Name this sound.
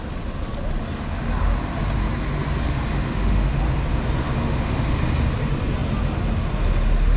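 heavy vehicle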